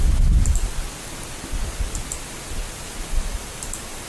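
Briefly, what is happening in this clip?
Computer mouse button clicking several times at irregular intervals.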